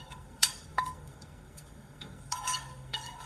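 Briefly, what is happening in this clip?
Metal spoon clinking against the pan and plate while roasted spices and curry leaves are scraped out: about half a dozen separate sharp clinks, each with a short ring.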